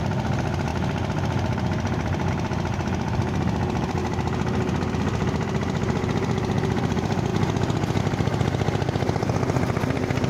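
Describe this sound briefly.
DK Champion 165DI mini tractor's direct-injection diesel engine running steadily under load, driving a thresher through its PTO, with the thresher's machinery running.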